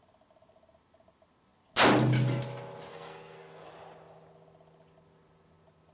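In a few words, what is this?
rifle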